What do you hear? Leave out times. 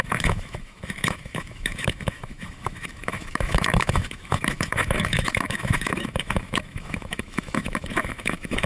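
Trek Cobia mountain bike ridden fast down a dirt forest trail: tyres rolling over the ground and the bike rattling and clattering over bumps, in dense clicks that come and go in rough patches. Wind rushes over the camera microphone.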